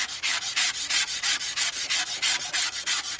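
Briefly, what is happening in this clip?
Razor blade scraping rust and grime off the steel plate of an old handsaw in rapid back-and-forth strokes.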